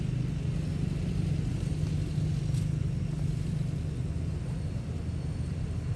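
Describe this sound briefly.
Steady low rumble.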